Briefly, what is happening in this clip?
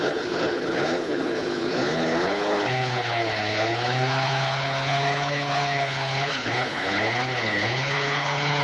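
Chainsaw running at high revs as it cuts into the trunk of a very large dead tree. Its pitch swings up and down.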